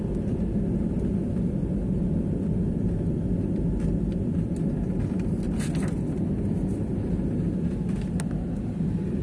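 Cabin noise of an Airbus A320-family airliner in its climb after takeoff, heard from a window seat: a steady low rumble of jet engines and airflow, with a few faint clicks.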